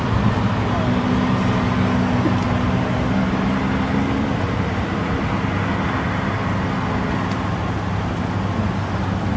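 A steady low engine hum that holds at an even level throughout, over a faint haze of outdoor background noise.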